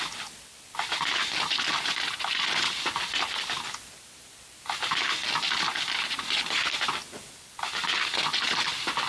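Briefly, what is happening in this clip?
Battery-powered Cat's Meow cat toy running.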